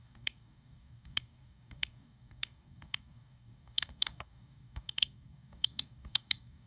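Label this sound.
clicks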